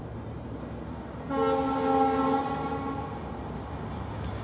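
A loud horn sounding a chord of several steady tones for about a second and a half, starting about one and a half seconds in, over a steady low rumble.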